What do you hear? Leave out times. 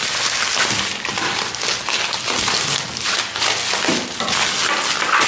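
Bubble wrap crinkling and crackling as it is snipped with scissors and pulled off a small parcel, full of small clicks.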